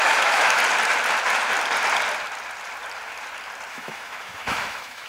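Audience applauding, loudest at first and slowly fading, with a brief swell near the end before it cuts off abruptly.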